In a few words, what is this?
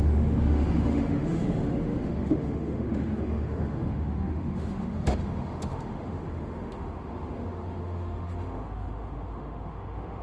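vehicle engine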